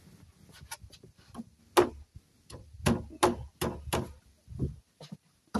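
A series of sharp, irregular knocks and clicks of a wooden block and a cordless drill being handled and set against a timber post, the loudest about one and a half seconds in.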